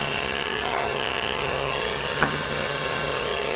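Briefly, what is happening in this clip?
Electric dog-grooming clippers running with a steady motor hum while trimming a Shih Tzu puppy's coat. A few short clicks and knocks break in, about four in all.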